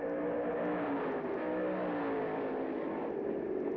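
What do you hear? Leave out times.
Dirt-track race cars running at speed as the field laps the track. Several engine notes overlap without a break, each rising and falling in pitch as the cars pass.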